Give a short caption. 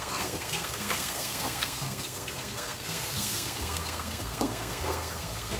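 Water running from a tap into a hot wok as it is scrubbed out with a brush, with splashing and scraping against the metal.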